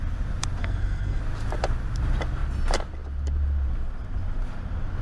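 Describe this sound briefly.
A double-decker bus's engine and drivetrain rumbling, heard from the top deck while the bus drives through traffic. The low rumble swells several times as the bus pulls away and accelerates, with scattered clicks and rattles from the bodywork.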